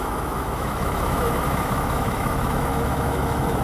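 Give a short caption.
Heavy lorry's diesel engine running steadily as the articulated low-loader pulls slowly past with its load, a continuous low rumble.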